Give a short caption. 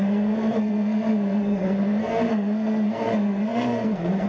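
A Peugeot 208 T16 R5 rally car's 1.6-litre turbocharged four-cylinder, heard from inside the cabin, revs hard under full throttle. Its pitch climbs and falls back many times through gear changes and lifts for corners. Short sharp cracks are scattered through it.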